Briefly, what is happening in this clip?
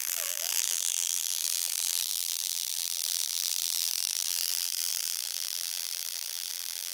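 Air hissing out of a motorcycle tire through its valve stem with the core removed, deflating the tire before the bead is broken.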